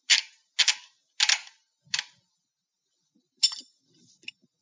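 Socket ratchet clicking in short runs as the axle spindle nut is run onto the wheel-end hub: four quick bursts of metal clicks about half a second apart, then a few lighter clicks near the end.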